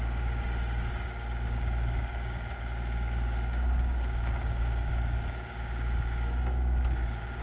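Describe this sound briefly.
Komatsu PC20-7 mini excavator's diesel engine running steadily while its hydraulics work the boom, arm and swing.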